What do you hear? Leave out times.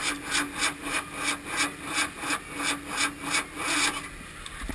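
Demolition-derby car's V8 engine cranked over by its starter without catching.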